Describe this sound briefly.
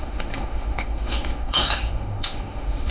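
Metal spoon clinking and scraping against a plate while food is scooped up, with a few sharp clinks.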